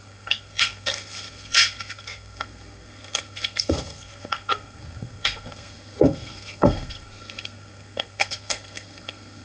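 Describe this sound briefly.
Glock pistol parts being handled and fitted back into the polymer frame: a string of irregular sharp clicks and clacks of metal and plastic.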